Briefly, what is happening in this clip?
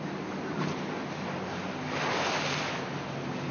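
Motorboat engine running steadily through rough inlet water, with waves and wind noise on the microphone.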